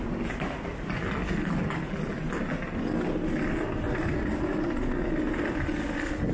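Suitcase wheels rumbling over paving tiles, with footsteps, over a steady low rumble that grows a little stronger midway.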